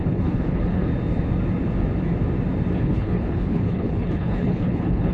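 Steady airliner cabin noise in flight: engines and airflow running as an even rush with a constant low hum.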